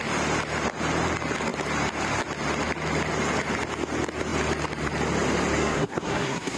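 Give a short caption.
Motorcycle engine running at low speed through floodwater in heavy rain, its steady low note under a constant hiss of rain and splashing water with many small spatters.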